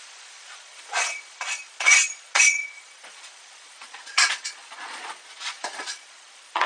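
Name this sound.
kitchen utensils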